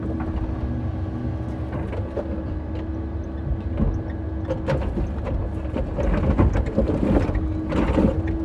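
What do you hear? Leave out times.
Scania timber truck's engine and hydraulic crane running steadily, with a humming whine that dips slightly in pitch now and then.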